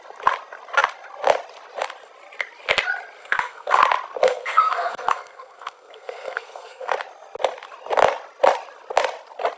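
Close-up mouth crunching and chewing of hard, chalky coloured blocks: sharp crisp crunches about twice a second, with softer grinding between and a quieter pause about halfway through.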